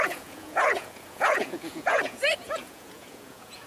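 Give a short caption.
Belgian Malinois barking at a helper who holds a bite sleeve, the guard-and-bark part of bitework.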